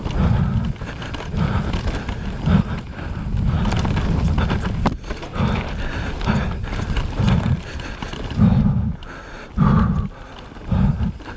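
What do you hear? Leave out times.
Mountain bike descending a downhill race trail at speed: tyres on dirt and the bike rattling over rough ground.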